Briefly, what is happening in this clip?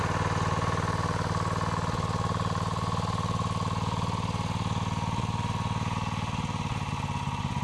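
Engine of a Ferrari two-wheel walking tractor fitted with a BCS rotary tiller, running steadily.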